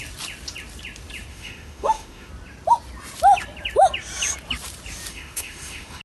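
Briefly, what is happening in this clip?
Wild birds calling.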